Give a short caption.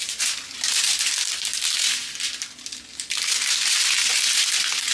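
Plastic crinkling and rustling from handling a strip of small plastic bags of diamond-painting drills.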